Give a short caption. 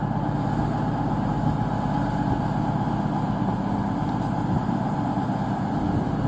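CrossCountry Class 220 Voyager diesel multiple unit standing at the platform, its underfloor diesel engines idling with a steady low hum.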